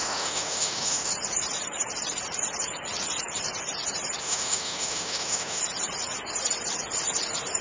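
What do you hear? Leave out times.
Dense insect chorus: a steady, very high-pitched chirring that never breaks.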